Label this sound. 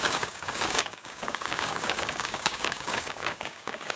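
seasoned laver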